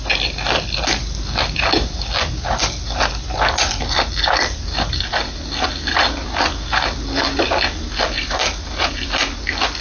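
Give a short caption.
Close-miked eating sounds.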